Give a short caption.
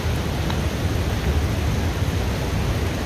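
Steady heavy rain mixed with the rush of a fast-flowing river, an even noise with a deep low rumble and no break.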